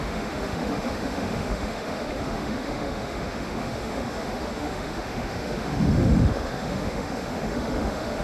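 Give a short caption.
Steady wash of ocean surf mixed with wind noise.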